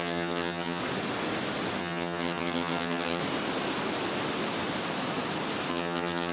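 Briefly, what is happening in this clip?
Waterfall in a rock gorge.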